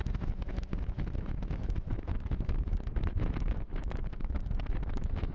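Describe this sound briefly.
Outboard motor running at speed on a bass boat under way, with water rushing past the hull and heavy wind buffeting on the microphone.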